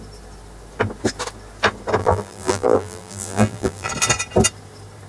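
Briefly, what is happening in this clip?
Metal parts handled on a workbench: irregular clinks, knocks and rattles as aluminium bars, rods and bolts are picked up, set down and fitted together, with a few brief pauses.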